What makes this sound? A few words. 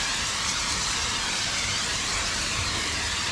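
foam sprayer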